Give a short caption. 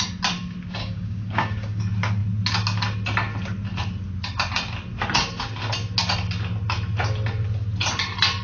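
Wrenches and a steel axle nut clinking and knocking as a small wheel is mounted and tightened onto an air compressor's axle: an irregular run of light metal clicks and knocks over a low steady hum.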